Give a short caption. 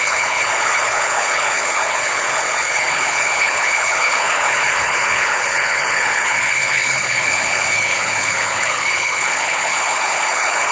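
Small 12 V electric oil pump running continuously with a steady high-pitched whine and a motor buzz.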